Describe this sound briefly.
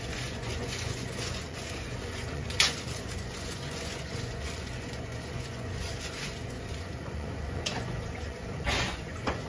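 Home stovetop cooking.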